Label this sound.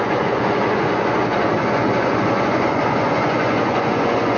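thresher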